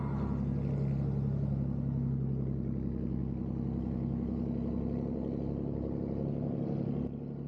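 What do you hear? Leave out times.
Pickup truck engine running steadily as the truck drives, a low even drone heard from the truck bed.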